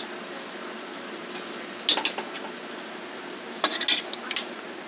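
Metal tongs clinking against a pressure cooker pot while beef ribs are moved: a single click at the start, a couple of sharp clinks about two seconds in and a quick cluster around four seconds in.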